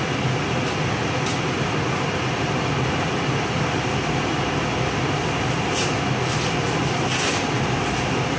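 Kitchen range hood exhaust fan running with a steady hum and rush of air. Two short scrapes or clicks sound near the end.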